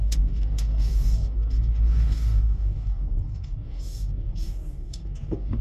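Inside a Lada Largus's cabin: a low engine-and-road rumble as the car pulls away and drives over a sandy dirt track. The rumble is heaviest in the first half, with scattered ticks and a few brief patches of hiss.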